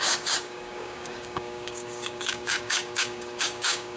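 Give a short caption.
Aerosol carburetor cleaner squirted through a thin straw into the fuel passages of a small chainsaw carburetor, flushing out varnish.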